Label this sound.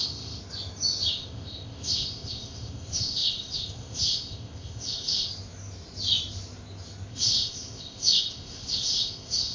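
bird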